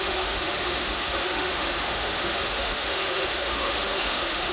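Steam hissing steadily from around the cylinder of a Vulcan steam locomotive, an even, unbroken hiss with no exhaust beats.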